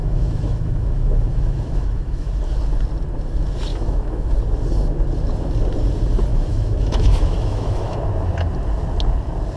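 Steady low rumble of a car's engine and tyres on an ice track, heard from inside the cabin, with a few short sharp knocks.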